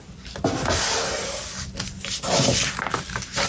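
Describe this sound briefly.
Paper envelope rustling as a glued tab is folded over and pressed flat by hand, with soft rubbing of the palm and fingers across the paper and a few small taps.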